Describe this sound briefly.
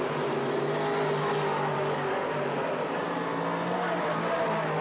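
Dirt modified race cars running laps on a dirt oval: a loud, continuous din of several race engines that holds steady without breaks.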